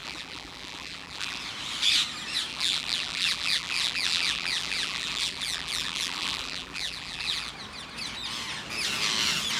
Garden of Remembrance, London Borough of Lewisham, London, UK - Ring-necked Paraket roost very close
This is slightly later at the thousand strong parakeet roost when it is beginning to quieten as night falls. It's easier to hear individual birds some of which are only a few meters away.